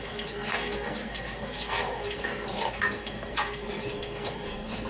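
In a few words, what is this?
wooden frame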